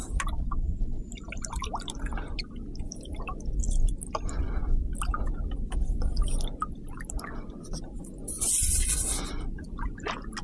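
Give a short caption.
Water sloshing and dripping around a kayak.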